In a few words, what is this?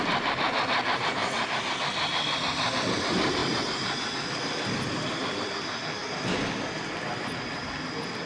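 model train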